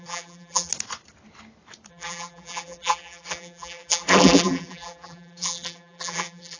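Sticky glue slime being pulled and squeezed off the fingers: a string of short crackles and clicks, with one loud rustling thump about four seconds in.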